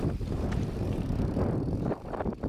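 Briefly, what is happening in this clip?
Rocky Mountain 790 MSL Rally Edition mountain bike descending a rocky, dusty trail: tyres crunching over loose stones and constant clatter and knocks from the bike over the bumps, with heavy rumble of wind and jolts on the microphone.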